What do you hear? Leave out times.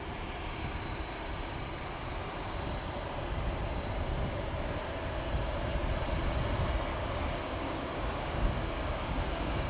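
Boeing 747-8's four GEnx turbofan jet engines running as the airliner moves on the ground before take-off. It is a steady jet noise with a faint high whine that grows gradually.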